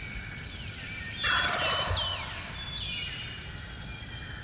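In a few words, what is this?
wild turkey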